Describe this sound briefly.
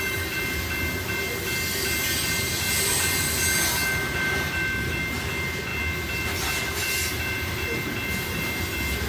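Freight train cars rolling past, a steady rumble with wheels clacking over the rail joints. A steady high-pitched whine is held over it throughout.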